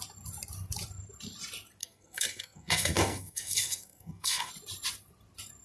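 Hands pressing and rubbing white packing foam into a cardboard box: a string of short, irregular scrapes and rustles, with the loudest, squeaky rub about two and a half seconds in.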